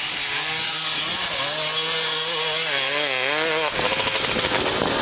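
Two-stroke dirt bike engine revving, its pitch wavering up and down with the throttle; the sound changes about four seconds in.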